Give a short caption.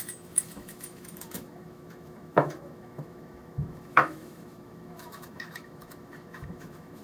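Steel parts of an SKS rifle clicking, clinking and scraping as the gas piston and handguard are put back together after cleaning.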